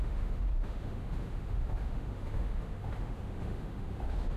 Gang durch das Treppenhaus, durch den Hauptgang Erdgeschoss bis zum Ausgang Eiskellerstrasse
soundmap nrw: social ambiences/ listen to the people - in & outdoor nearfield recordings
eiskellerstrasse, kunstakademie